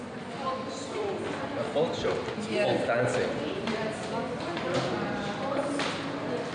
Binaural recording of walk thourgh I suppose the biggest room of Ermitage, with huge reverb and multiple languages reflections.
Sony PCM-D100, Soundman OKM
7 September, 15:24